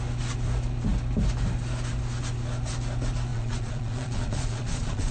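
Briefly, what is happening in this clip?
Paintbrush working paint onto a stretched canvas.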